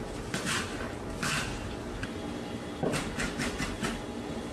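Knife cutting green onions on a thin plastic cutting mat: a few faint scattered cuts, then a quick run of about five chops about three seconds in.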